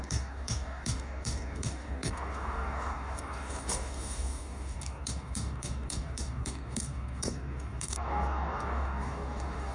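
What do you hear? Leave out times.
Hammer driving tent pegs into gravel ground.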